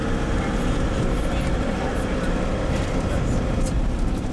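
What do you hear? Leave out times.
Minibus engine running and road noise as heard from inside the cabin while driving, a steady low drone.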